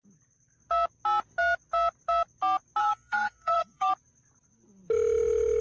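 Telephone keypad touch-tones: ten short beeps of varying pitch, about three a second, followed about a second later by one long steady tone lasting about a second and a half.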